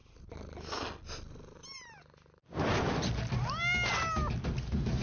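Kitten meowing twice: a short, fainter meow falling in pitch about two seconds in, then a longer, louder meow that rises and falls near the end. A sudden loud rush of noise comes in just before the second meow.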